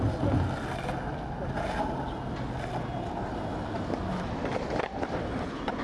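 Skateboard wheels rolling steadily over rough asphalt. From about four and a half seconds in come several sharp clacks as the board meets a low flat bar and slides on it.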